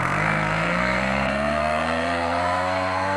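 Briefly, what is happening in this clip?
Small motorcycle engine revving hard, its pitch climbing steadily as the bike pulls away. It has a buzzing motor-pump sound, and the onlookers suspect the gearbox is already wrecked.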